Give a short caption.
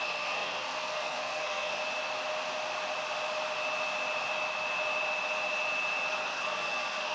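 Jet engines of a twin-engine airliner on final approach, giving a steady high whine over a broad rushing noise.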